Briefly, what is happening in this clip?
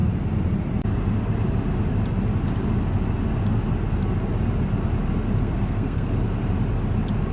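Steady low rumble of airflow and engines inside a Boeing 787-9 passenger cabin in flight.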